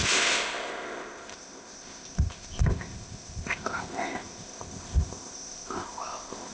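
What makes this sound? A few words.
gunshot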